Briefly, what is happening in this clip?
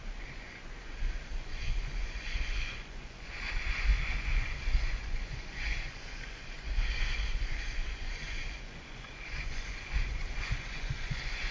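Skis scraping and swishing over packed, groomed snow, the hiss swelling and fading with each turn, over a low rumble of wind on the microphone.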